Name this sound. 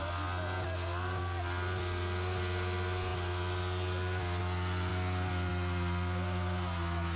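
motorcycle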